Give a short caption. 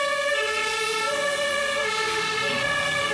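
Several fire engines' two-tone sirens (German Martinshorn) sounding as the convoy passes, each stepping between a high and a low note, the sirens overlapping out of step with one another.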